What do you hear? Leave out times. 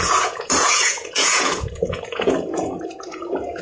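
A steel ladle stirring thick dal in a steel kadai, making repeated wet sloshing strokes with metal scraping on the pan. It is stirred every so often to keep the thickening dal from sticking to the bottom.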